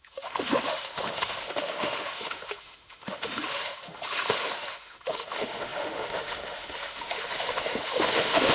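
Water splashing and trickling in uneven swells, loudest near the end.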